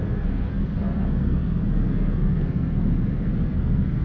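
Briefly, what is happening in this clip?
City street traffic: a steady low rumble of car engines and tyres.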